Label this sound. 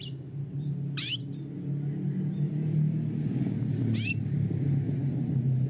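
canary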